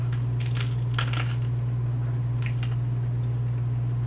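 A few faint clicks and crinkles from small objects being handled, over a steady low hum.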